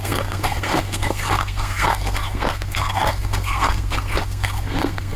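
Crunchy bites and chewing of powdery, snow-like ice, many irregular crackling crunches in quick succession. A low steady hum sits underneath.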